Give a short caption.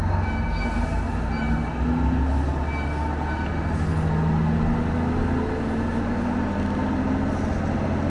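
Diesel railcar heard from inside the carriage, its engine note rising as the train pulls away and gathers speed.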